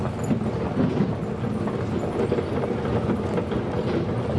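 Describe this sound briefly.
Dog sled rig on wheels rolling fast over a gravel trail behind a running sled-dog team: a steady rattle and crunch of wheels and frame on gravel, with scattered sharp clicks.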